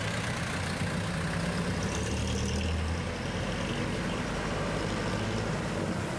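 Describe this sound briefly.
Street traffic: cars and a motorbike passing close by, with engines humming steadily.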